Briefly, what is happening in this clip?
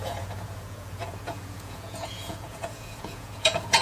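Metal parts of a Dietz kerosene lantern clicking and tapping as they are handled and fitted together: the wire globe guard and perforated burner plate being clipped into the frame.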